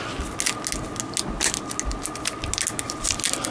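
Light, irregular clicks and crinkles of packaging being handled and opened, several a second.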